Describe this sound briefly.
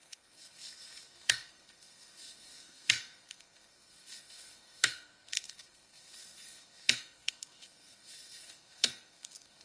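Axe chopping into a standing conifer trunk with upswing strokes into the felling cut.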